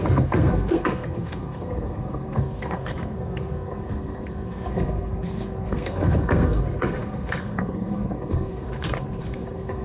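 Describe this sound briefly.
Letterpress platen press with a foil-stamping roll running.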